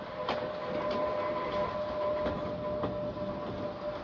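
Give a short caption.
Narrow-gauge steeple-cab electric locomotive running along the track, heard from on board. A steady whine runs under the noise of the wheels, which click over rail joints at irregular intervals.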